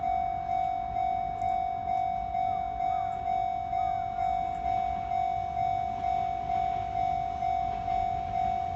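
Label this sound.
crossing bell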